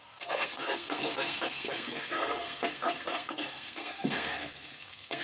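Chopped red onions frying in an aluminium kadai, sizzling and stirred with repeated scrapes against the pan. The frying starts about half a second in and grows quieter toward the end.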